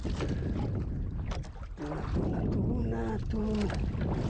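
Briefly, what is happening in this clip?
Wind buffeting the microphone and cloth rubbing against it, a dense steady rumble.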